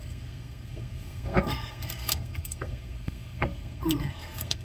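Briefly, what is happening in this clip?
Metallic clinks and ticks from a screw-type brake caliper piston compressor being wound in against the rear caliper piston to push it back into its bore.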